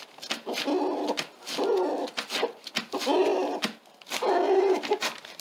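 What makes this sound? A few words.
rooster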